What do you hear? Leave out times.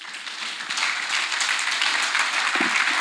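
A congregation applauding.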